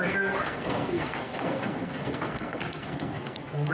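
A man's voice speaking briefly, then a pause of about three seconds holding faint room noise and a few small clicks, before speech starts again at the very end.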